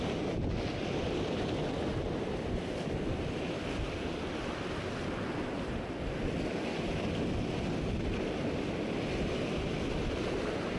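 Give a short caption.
Sea surf breaking and washing over rocks, with wind buffeting the microphone.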